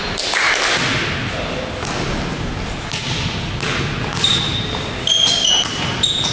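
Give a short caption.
Basketballs bouncing and thudding on a hardwood gym floor.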